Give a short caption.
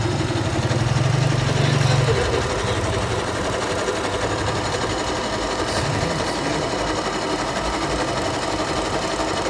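Singer SM10 electric sewing machine stitching through cloth at its shortest stitch length, motor and needle mechanism running steadily.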